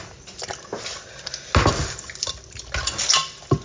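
Wet, squishy sounds of saucy noodles and seafood being handled, with scattered clicks and two louder clacks, one about two seconds in and one about a second and a half later, as metal tongs work in a pot of sauced spaghetti.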